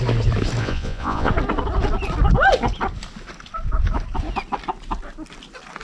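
Chickens clucking faintly, with one clear arched call about two and a half seconds in, among scattered light clicks.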